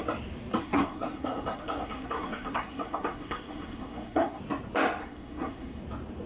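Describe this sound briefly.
Hands working a wire into a plastic fluorescent-lamp starter holder on a wiring board: irregular small clicks, taps and scratches.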